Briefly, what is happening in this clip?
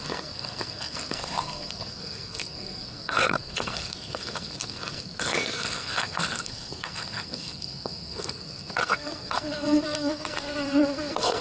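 Steady high-pitched drone of insects, with scattered clicks and knocks of a wooden spoon stirring and scraping in a stone mortar.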